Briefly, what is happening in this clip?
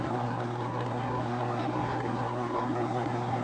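Single-engine propeller aircraft's engine and propeller running at a steady cruise setting, heard from inside the cockpit as an even, unchanging drone.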